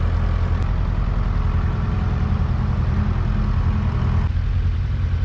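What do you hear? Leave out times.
A large engine running steadily at idle.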